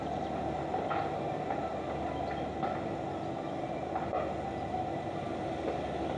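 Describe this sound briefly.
Steady low rumble of city background noise, with a few short sharp clicks.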